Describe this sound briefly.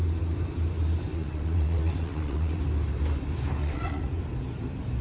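Diesel passenger train pulling into a station, its engine running with a steady low hum.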